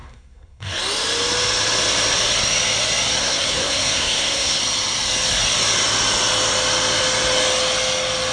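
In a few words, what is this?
vacuum cleaner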